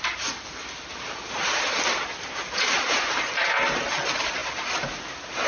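Tent fabric and the bag's material rustling and rubbing as a tightly crammed rain fly is pulled out of a front roll bag, in a few short swishes with quieter gaps between.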